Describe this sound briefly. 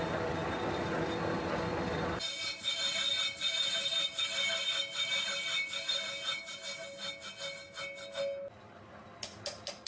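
Cast iron brake drum turning on a lathe: a steady machine running sound.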